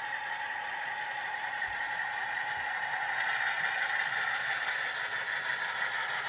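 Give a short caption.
HO-scale ALCo diesel locomotive's sound decoder playing its prime-mover sound through the model's small onboard speaker, running steadily and growing louder as the locomotive comes closer.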